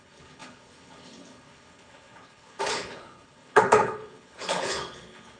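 Dishes and crockery clattering at a kitchen sink as they are handled and washed: quiet at first, then a run of clinks and knocks in the second half, with two sharp knocks about three and a half seconds in.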